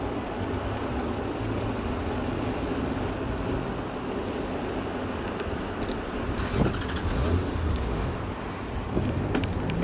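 Steady rushing wind and tyre noise of a bicycle riding on a paved road, picked up by a bike-mounted action camera. A few sharp clicks and knocks come in the second half.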